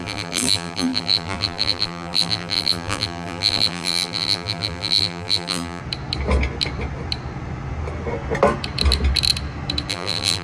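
CD V-700 Geiger counter clicking at irregular, random intervals as it counts background radiation, with no squeal from its high-voltage circuit. One sharper click comes about half a second in.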